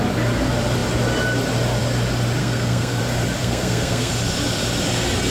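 A steady low mechanical hum under an even wash of background noise.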